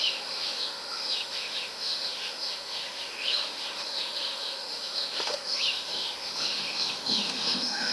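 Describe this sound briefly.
Small songbirds chirping and twittering.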